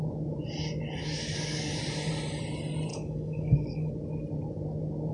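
A long draw on a box-mod vape: a steady airy hiss, lasting about two seconds, as air is pulled through the firing tank atomizer. A brief low thump follows, then a soft breath out.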